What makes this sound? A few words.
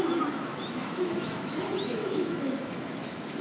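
pigeon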